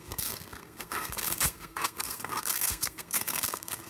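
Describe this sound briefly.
Irregular scraping, rustling and tearing of a cardboard box and its packaging being handled and opened.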